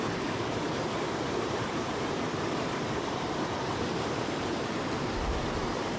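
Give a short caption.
Shallow mountain stream flowing over stones in a riffle: a steady, even rush of water.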